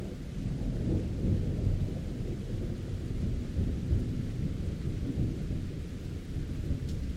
Thunder over Chuncheon Lake (early August) 춘천호수 천둥(8월 시작때에)
Thunder over Chuncheon Lake (early August)_춘천호수 천둥(8월 시작때에)...recorded at the beginning of the monsoon season...this year there were continuous rains and daily thunder storms throughout August and into September...this was recorded late at night in a 8-sided pagoda on the edge of Chuncheon lake...the sounds reverberate off the surrounding hills and travel clearly over the lake...
강원도, 대한민국